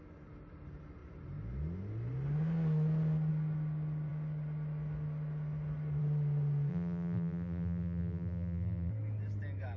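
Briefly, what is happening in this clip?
Turbocharged car's engine heard from inside the cabin while driving.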